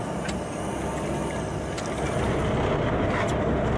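Boat engine running steadily, with a few faint clicks over it.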